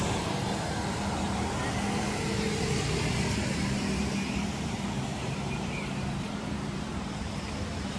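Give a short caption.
Road traffic passing: a steady mix of vehicle engines and tyre noise.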